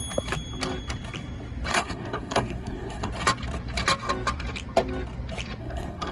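Sharp plastic-and-metal clicks and taps as a hinged plastic weatherproof outlet cover is handled and fitted onto an outdoor outlet box. There are about five loud clicks between one and a half and five and a half seconds in, with lighter taps around them.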